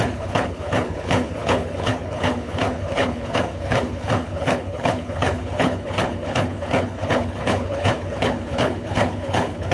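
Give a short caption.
A group of Dene hand-game drummers beating hide frame drums together in a fast, steady, even beat, the drumming that accompanies the hiding team during play.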